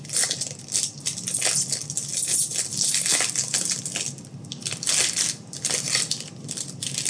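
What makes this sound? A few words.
card wrapper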